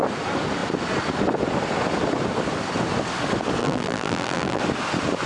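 Strong wind blowing across the microphone: a constant loud rushing noise that surges and eases slightly in gusts.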